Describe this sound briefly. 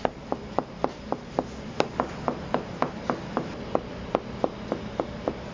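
Chef's knife chopping rolled thin egg omelette into fine strips on a cutting board.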